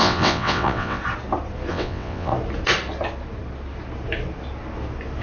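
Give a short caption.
Hand-pumped milk frother being worked: the mesh plunger is pushed up and down in a glass jug of milk.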